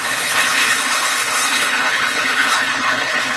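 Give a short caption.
Meat band saw running steadily with a hum of several level tones, its blade cutting through a large grouper.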